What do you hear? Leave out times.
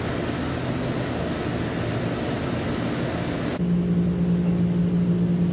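A 4.6-litre Jeep stroker inline-six running on an engine dyno.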